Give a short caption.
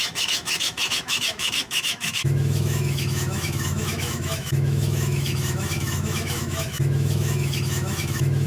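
Handheld angle grinder grinding a steel knife blade, its pitch wavering as the disc is worked along the edge.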